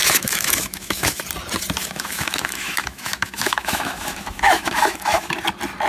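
A 2016 Topps Bunt baseball card pack's wrapper being torn and crinkled open by hand: a steady run of irregular crackles and tearing.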